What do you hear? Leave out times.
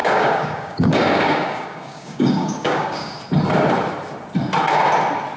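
Squash rally.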